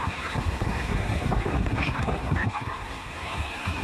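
Ocean surf breaking and washing in, with wind buffeting the microphone in uneven gusts.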